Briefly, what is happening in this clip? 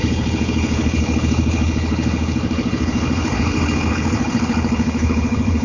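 2006 Orion VII hybrid-electric city bus pulling away and driving off, its diesel engine running steadily.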